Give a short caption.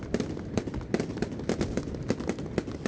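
Fireworks display.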